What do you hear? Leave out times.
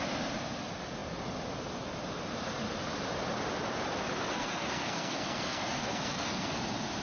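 Small Baltic Sea waves breaking and washing up a sandy beach.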